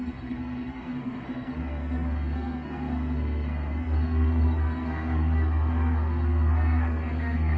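A deep, steady low drone comes in about one and a half seconds in and swells around the middle, under a constant hum. Faint, indistinct voices from a recorded phone call surface near the end.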